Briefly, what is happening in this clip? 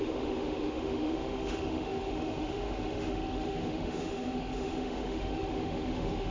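CityLift glass passenger elevator car riding between floors.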